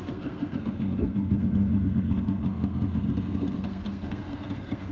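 Yamaha TDR250's two-stroke parallel-twin engine idling steadily, a little louder for a second or so about a second in.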